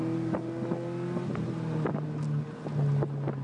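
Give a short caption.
2001 Subaru Impreza 2.5RS's 2.5-litre flat-four engine, heard from inside the cabin, working hard through an autocross course.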